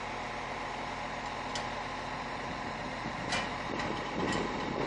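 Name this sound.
truck engine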